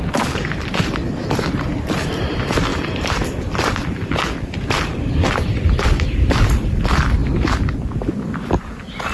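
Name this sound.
footsteps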